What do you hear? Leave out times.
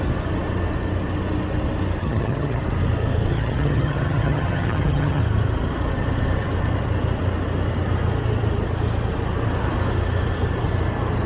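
Steady engine and tyre rumble of a vehicle driving on an elevated road.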